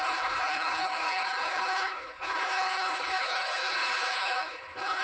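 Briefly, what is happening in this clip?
Air horn of a GE ES44AC diesel-electric locomotive, sounding a chord of several notes in long blasts with about eight short breaks.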